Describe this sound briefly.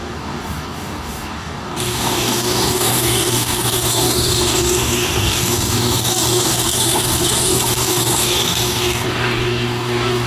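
Wet sharpening grinder running with a steady motor hum while a lathe gouge held in a jig is ground on its water-cooled stone.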